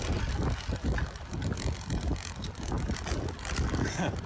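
Bicycle riding over a bumpy dirt path, its frame rattling and clicking over the ruts, with wind rushing over the microphone.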